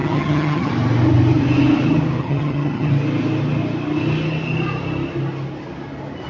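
Low rumble of a passing motor vehicle, swelling to its loudest about a second in and fading toward the end.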